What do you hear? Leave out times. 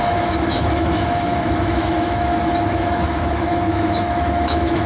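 Electric freight locomotive running, heard from the driver's cab: a steady two-tone hum over rumbling rail noise.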